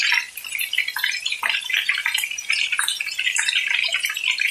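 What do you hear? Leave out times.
Marinated chicken pieces frying in oil in a pan, a steady sizzle full of small crackles and pops.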